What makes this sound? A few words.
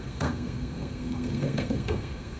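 computer keyboard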